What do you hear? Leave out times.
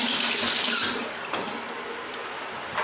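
Bathroom sink tap running and water splashing as a face is rinsed, in about five bursts of splashing.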